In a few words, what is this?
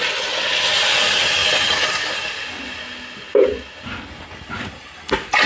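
pouring water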